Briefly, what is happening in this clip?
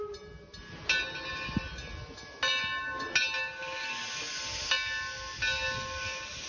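1873 steam locomotive Torch Lake starting away.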